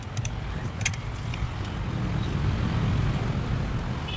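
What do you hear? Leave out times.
Street traffic rumbling steadily.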